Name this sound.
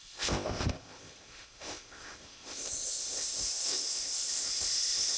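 grinder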